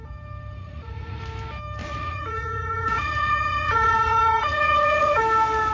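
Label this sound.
siren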